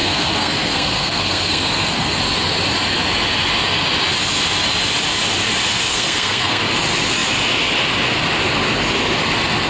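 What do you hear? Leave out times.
Steady, even factory background noise, a constant rush without clear pitch or rhythm, holding the same level throughout.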